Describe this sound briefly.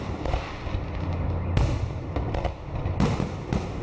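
Fireworks display.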